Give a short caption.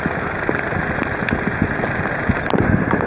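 Clark 1.6-tonne three-wheel electric forklift moving slowly over wet paving: tyres hissing through the water, with scattered clicks and knocks and no engine note.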